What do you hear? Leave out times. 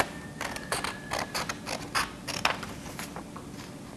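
Scissors snipping through printer paper: a run of short, sharp cuts, a quieter pause.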